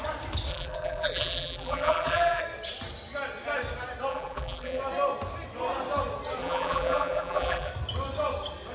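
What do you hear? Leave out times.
Basketball dribbled on a hardwood gym floor during play, a run of repeated thuds, with indistinct shouts and voices of players and spectators echoing through the large gym.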